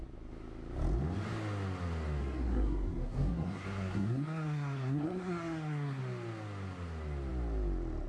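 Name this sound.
car exhaust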